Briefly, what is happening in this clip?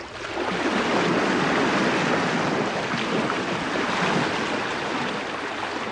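Bow wave of a sailing ship washing along the stem at about 4 knots, heard from the bowsprit.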